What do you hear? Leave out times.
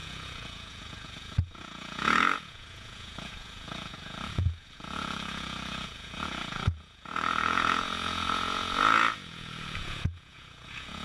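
Dirt bike engine revving up and down again and again while the bike is ridden over rough dirt, with frequent sharp knocks and clatter from the bike jolting over the ground.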